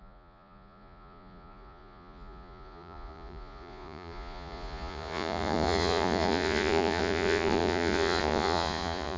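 A yellow JR West electric local train approaches and passes close by. Its wheel and rail noise grows over about five seconds and is loudest as the cars go by, with clickety-clack and a steady hum under it. The hiss drops off suddenly near the end.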